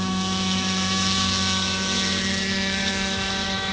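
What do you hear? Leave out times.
Small nitro glow engine on a radio-controlled airboat, running at high revs with its air propeller: a steady high-pitched buzz.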